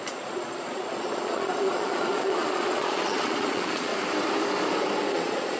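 A passing engine, a steady drone that swells about one and a half seconds in and fades again near the end.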